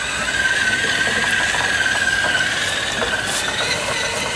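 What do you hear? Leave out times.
Electric drive motor and gearbox of an Element RC Enduro Sendero 1/10-scale trail truck whining as it drives over grass.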